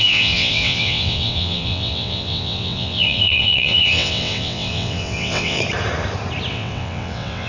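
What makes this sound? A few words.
bird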